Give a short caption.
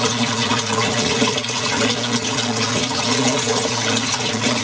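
Aquarium water pump pushing water out through a hose nozzle: a steady rush of water and bubbling over a constant low hum.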